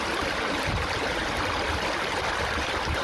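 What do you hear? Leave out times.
Shallow seawater rushing and gushing between seaweed-covered rocks on a shore, a steady splashing flow.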